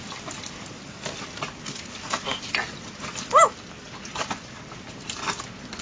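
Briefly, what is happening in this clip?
Scattered light clicks and taps as an African grey parrot moves about on a hard dashboard.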